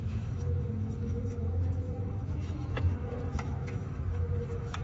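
A few faint, scattered clicks and light taps from parts being handled and fitted at the clutch fork, over a low steady hum.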